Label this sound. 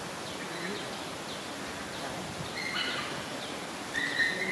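animal calls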